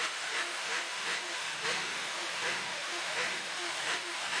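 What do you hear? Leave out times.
A drag racing motorcycle's engine held at high revs.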